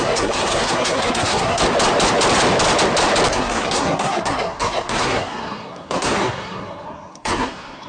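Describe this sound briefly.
Several rifles firing together in a rapid, overlapping volley, thinning to scattered single shots.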